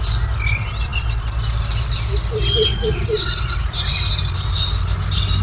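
Birds and insects calling: many short, varied high chirps and twitters, with a quick run of four low notes about halfway through, over a steady low rumble.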